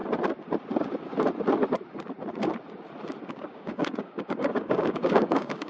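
Wind buffeting the microphone in uneven gusts, the level swelling and dropping with short crackles of wind blast.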